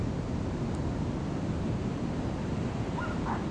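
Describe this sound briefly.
Steady wash of surf breaking on the beach.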